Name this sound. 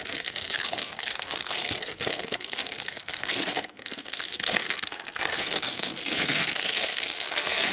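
plastic wrap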